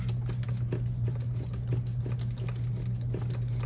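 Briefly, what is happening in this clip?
Small scattered metallic clicks and taps as a nut is threaded onto a wire's ring terminal at the golf cart's charger receptacle and tightened with a small hand tool. A steady low hum runs underneath.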